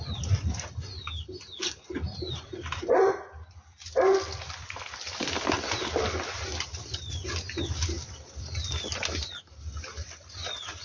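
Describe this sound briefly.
Soil and roots rustling and crackling as a nun's hood orchid's root-bound clump is worked out of its clay pot. A bird repeats a short falling chirp throughout.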